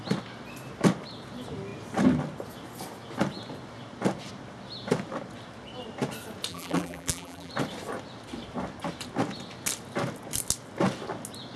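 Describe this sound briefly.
Condensation-induced water hammer in water-filled plastic tubing fed with steam. Steam pockets collapse as they condense in the cooler water, and the water slugs slam together.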